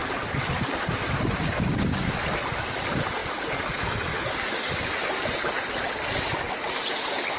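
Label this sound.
wind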